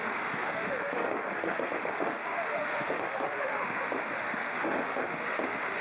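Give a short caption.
Fireworks bursting in a dense, continuous crackle of pops and bangs, with no break.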